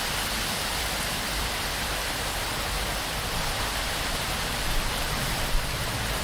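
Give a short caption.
Heavy torrential rain pelting a palm-thatch roof, with water streaming and dripping off the frond edges in a steady, dense hiss.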